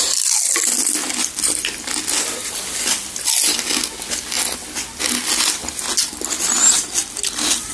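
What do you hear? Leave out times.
Crisp panipuri shells crunching and crackling in many small irregular cracks, close to the microphone.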